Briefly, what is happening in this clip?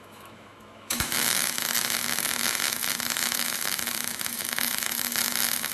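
Welding arc of an old Elektra Beckum MIG welder burning self-shielded flux-cored wire without shielding gas.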